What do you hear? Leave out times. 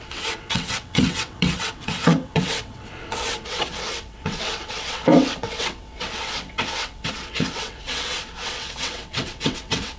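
Paintbrush strokes on plywood.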